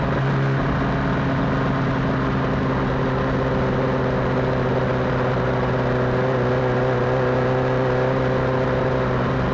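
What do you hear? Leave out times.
Sport motorcycle engine running under way at steady cruising revs, with wind and road noise. The engine note climbs and drops back a couple of times.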